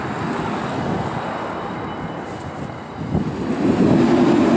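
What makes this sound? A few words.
vehicle engine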